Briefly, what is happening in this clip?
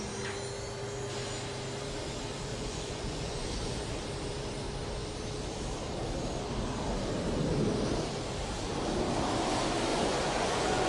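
Twin MiG-21 jet engines of the Big Wind fire-fighting vehicle running at high power, a continuous rush of jet noise.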